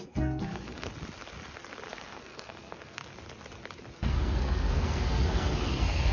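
Rain falling on a large umbrella overhead. At first it is a soft, even hiss; about three and a half seconds in it turns much louder, with a deep rumble under the patter.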